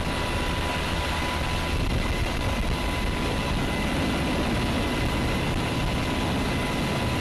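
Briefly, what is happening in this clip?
Helicopter in flight.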